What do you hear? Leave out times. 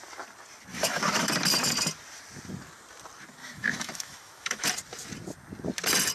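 Scrap metal car parts being handled and shifted: scattered clanks and knocks.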